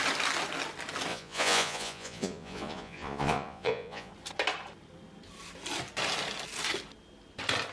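Irregular knocks, clatter and rustling from putting a plastic blender cup down on a kitchen counter and handling bags of leafy greens to fill it, with one sharp knock near the end.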